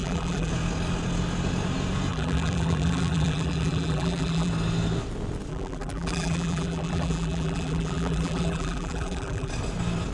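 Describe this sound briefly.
Motorbike engine pulling an open tuk-tuk carriage along a road at a steady pace. Its low hum swells and eases several times as the throttle changes, over a constant rush of road and wind noise.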